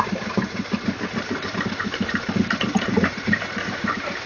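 HHO gas from a water-electrolysis cell bubbling hard through water into an upturned collection container, a steady rapid gurgle of short pulses with small scattered pops. The fast bubbling is the sign of a high gas output: 450 ml is collected in about 8 seconds.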